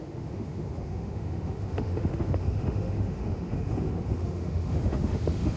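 Heavy wind rush and buffeting on the microphone from riding in an open-fronted Test Track ride vehicle at speed on its outdoor track, a steady low rumble.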